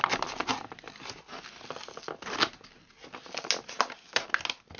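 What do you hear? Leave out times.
Plastic blister pack and its cardboard backing crinkling, crackling and tearing in quick irregular bursts as they are pried apart with a metal nail file.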